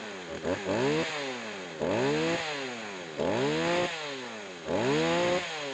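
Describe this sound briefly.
Stihl MS 210 C two-stroke chainsaw running well on test.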